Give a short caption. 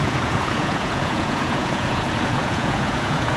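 Small stream running over rocks: a steady rush of water, with a few faint knocks.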